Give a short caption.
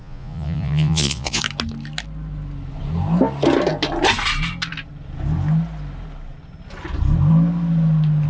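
A car's engine running at low speed, its pitch rising and falling as the car creeps forward, while the tyre crushes objects with crunching, cracking and squelching sounds.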